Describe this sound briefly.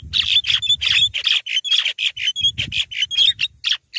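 Javan myna calls: short, sharp notes given singly or in quick runs, with irregular pauses between them.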